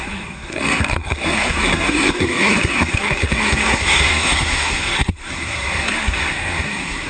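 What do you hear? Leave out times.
Dirt bike engine heard from on board while lapping a motocross track, revving up and falling off again and again as the rider accelerates, shifts and rolls off. Wind buffets the microphone as a low rumble, with a few sharp knocks from the bumps.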